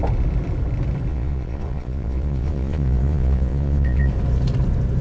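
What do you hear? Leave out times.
Car driving, heard from inside the cabin: a steady low engine-and-road rumble.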